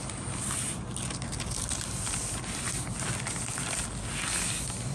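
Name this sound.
plastic bag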